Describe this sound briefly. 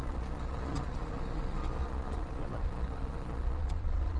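New Holland backhoe loader's diesel engine running steadily as the machine drives, heard from inside its cab.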